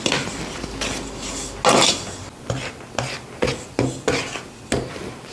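Wooden spoon stirring a dry flour, sugar and cocoa mixture in a stainless steel bowl: a series of soft scraping strokes about every half second, with one louder knock about two seconds in.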